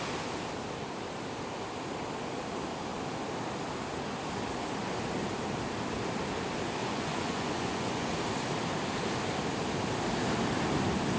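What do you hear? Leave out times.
Atlantic surf breaking on rocks and reef just offshore.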